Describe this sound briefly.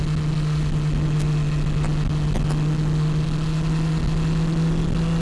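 Yamaha YZF-R6 inline-four engine running steadily under way, heard loud from a mount on the bike, with air noise rushing past.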